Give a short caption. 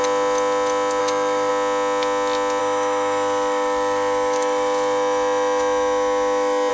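A steady, unchanging hum of several held tones, with a few faint clicks.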